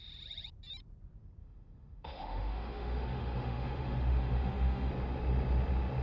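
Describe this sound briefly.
3DR Solo quadcopter on the ground: two short high beeps.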